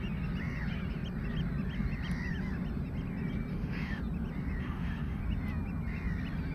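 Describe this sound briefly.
A gull roost calling: many overlapping gull calls from several birds at once, over a steady low rumble.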